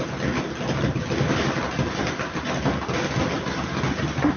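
Fountain firework (air mancur) burning: a steady faint hiss of spraying sparks with many small crackles from popping star bursts, and a slightly sharper pop near the end.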